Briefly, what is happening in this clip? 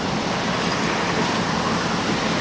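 Passenger train rolling past close by, a steady rumble of wheels on the rails that slowly grows louder.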